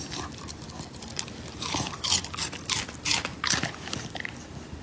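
Welsh terrier chewing a piece of raw cucumber: a run of crisp crunches, about two or three a second.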